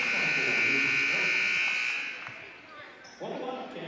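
Gymnasium scoreboard horn sounding one steady blast of a little over two seconds, signalling a substitution during a stoppage in play.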